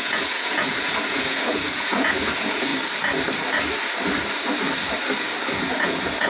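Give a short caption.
Browned onions and potato cubes sizzling in hot oil with a little added water in a large metal pot, a steady frying hiss, while a wooden spoon stirs and scrapes the pot with scattered light clicks.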